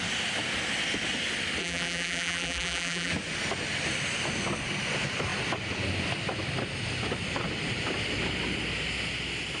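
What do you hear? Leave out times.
Small narrow-gauge steam tank locomotive moving slowly on the track, steam hissing from around its cylinders, with scattered clanks and clicks.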